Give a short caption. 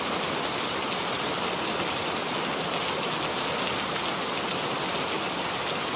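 Steady rain falling: an even hiss that holds level throughout.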